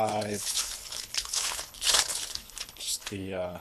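Shiny foil wrapper of a 2017 Bowman Draft Jumbo trading-card pack crinkling as it is opened and the cards are pulled out. A man's short voiced sound comes at the start and again near the end.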